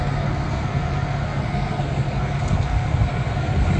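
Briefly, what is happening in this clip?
Fire trucks' diesel engines running at idle: a steady low hum, with a few light clanks of equipment now and then.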